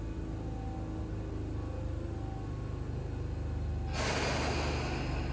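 Tobu 20400 series electric train standing at the platform with a steady low hum, then a sudden loud blast of compressed air hissing out about four seconds in, fading over about two seconds.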